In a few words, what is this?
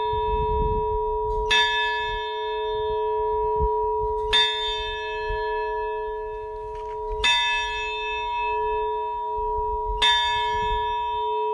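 bell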